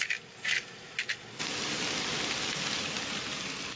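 A few quick rattling shakes of seasoning over the pan in the first second and a half, then potatoes and onions sizzling in a frying pan on a propane camp stove. The sizzle starts suddenly and cuts off near the end.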